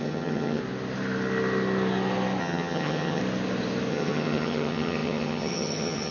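Engine of a water-taxi speedboat passing close by at speed. It grows to its loudest about one and a half seconds in, drops slightly in pitch as it goes past, and fades out about four and a half seconds in.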